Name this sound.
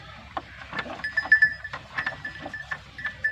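animal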